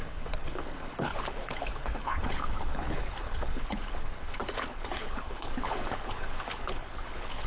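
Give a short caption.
Water lapping and slapping against an inflatable dinghy and an inflatable paddle board, with irregular knocks and squeaks as the board bumps and rubs against the dinghy's tube, over a steady low rumble.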